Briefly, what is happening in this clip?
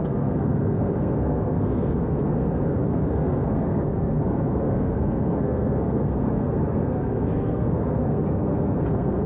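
Steady cabin noise of an airliner in flight: engine and airflow noise heard inside the passenger cabin, deep and even.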